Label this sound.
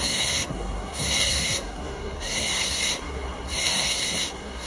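grinding wheel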